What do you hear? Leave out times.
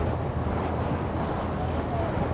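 A boat's engine running with a low, steady hum under wind and water noise, heard from on board.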